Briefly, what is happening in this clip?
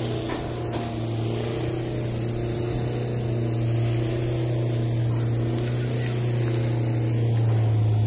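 A boat's engine running steadily, a low drone with wavering overtones, under a steady high hiss.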